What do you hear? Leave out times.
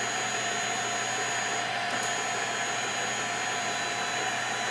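Steady electrical hum and hiss.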